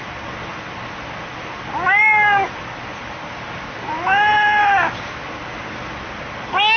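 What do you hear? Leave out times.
Brown tabby cat meowing loudly over and over: the talkative, attention-seeking meows of a spoilt cat.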